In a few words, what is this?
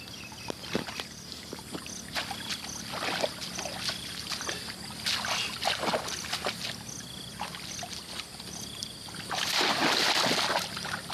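water splashing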